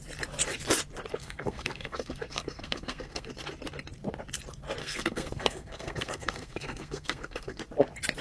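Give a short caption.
Close-miked eating sounds: a person crunching and chewing food.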